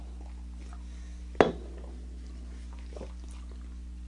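A stemmed glass of beer set down on a wooden table: one sharp knock about one and a half seconds in, with a fainter tap later, over a steady low electrical hum.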